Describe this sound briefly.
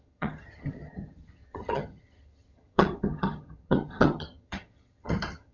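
Plastic bottles used as bowling pins being picked up and stood back upright on a wooden floor: a string of short, light knocks and clatters, with footsteps early on.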